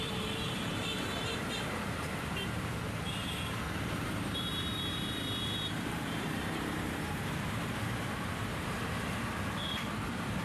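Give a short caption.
Busy road traffic of auto-rickshaws, motorbikes and cars moving off and crossing, engines running steadily, with frequent short high-pitched horn toots and people's voices.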